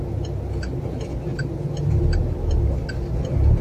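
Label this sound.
turn signal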